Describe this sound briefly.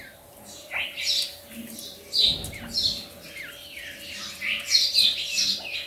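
Chukar partridge chicks peeping: a steady run of short, high calls.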